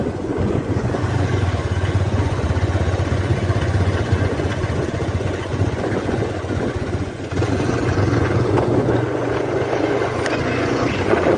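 Motorcycle engine running at low speed, with wind rushing over the microphone; the rush grows louder near the end, then drops off sharply.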